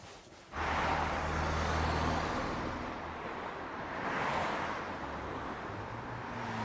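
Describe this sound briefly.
Road traffic rushing past on a highway: a steady wash of tyre and engine noise with the low hum of heavy vehicles.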